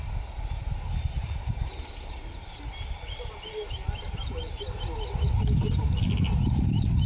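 Outdoor ambience: a bird repeating a short high chirp about three times a second, starting about two and a half seconds in, over a low rumble that grows louder about five and a half seconds in.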